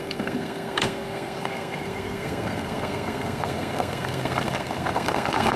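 Car rolling slowly out of a garage on wet cobblestones, its tyres crackling and popping over grit and slush, with a faint steady whine and one sharp click about half a second in; the crackling grows toward the end.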